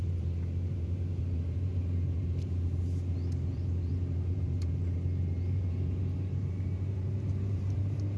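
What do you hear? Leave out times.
Car engine and road rumble heard from inside the cabin while driving uphill, a steady low drone.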